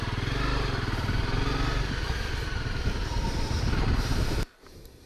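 Motorcycle engine running while riding, its pitch rising slightly in the first second and then holding steady. It cuts off abruptly a little over four and a half seconds in.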